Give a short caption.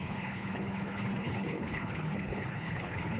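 Motorcycle tricycle's engine running as it rides along, with road noise.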